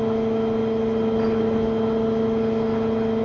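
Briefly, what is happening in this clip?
Steady, pitched mechanical hum of the tilt table's hydraulic power unit running.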